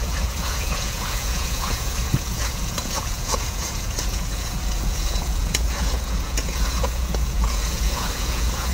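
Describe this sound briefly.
Ground spice paste sizzling in a hot pan as it is fried down (the koshano stage of a curry).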